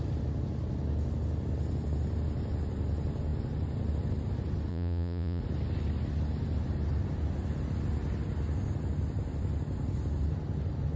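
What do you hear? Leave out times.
Large engine of heavy machinery running steadily with a loud low drone and a steady hiss over it.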